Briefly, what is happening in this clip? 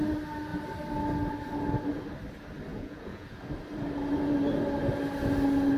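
Mumbai suburban electric local train running, heard from its open doorway: a steady rumble of wheels on rails.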